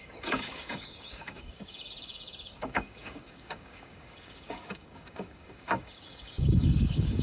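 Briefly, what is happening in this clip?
Small birds singing, with repeated trills and chirps, and several sharp knocks or snaps scattered through.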